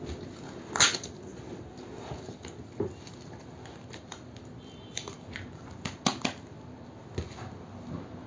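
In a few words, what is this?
tapping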